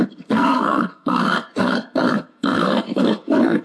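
Wild pig giving a rapid series of harsh grunts, about two a second.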